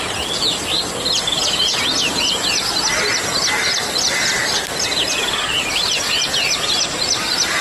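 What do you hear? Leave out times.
A dense chorus of many small birds chirping.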